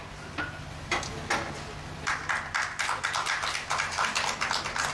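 Scattered applause from a seated audience: separate handclaps, a few at first, then a denser run of claps from about two seconds in. A steady low hum runs underneath.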